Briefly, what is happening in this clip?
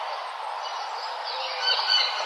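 Morning birdsong: several birds chirping and calling over a steady hiss.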